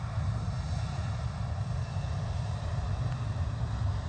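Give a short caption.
Airbus A330 airliner's jet engines at take-off power, a rising whine over a deep rumble that grows steadily louder as the aircraft accelerates down the runway.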